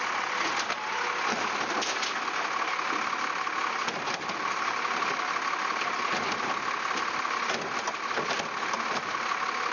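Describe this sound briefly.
Automated side-loader garbage truck running, with a steady whine from its hydraulics while the side arm works, and scattered clunks.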